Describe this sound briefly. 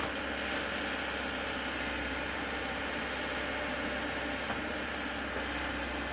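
Komatsu wheeled excavator's diesel engine running steadily while the boom and bucket dig earth, with a few short knocks along the way.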